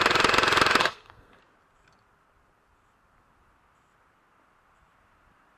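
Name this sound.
airsoft gun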